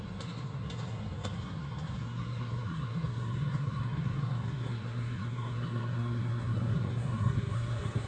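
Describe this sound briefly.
Pakistan Railways GEU-40 diesel locomotive approaching at speed with a passenger train, its engine rumble growing steadily louder.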